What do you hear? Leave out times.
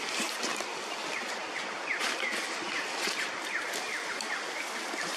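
Bush ambience: a steady hiss with scattered small clicks and a few short, falling bird chirps.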